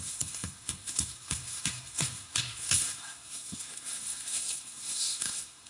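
An axe pounding a wooden stake into the ground: steady sharp knocks about three a second, pausing about three and a half seconds in and starting again near the end.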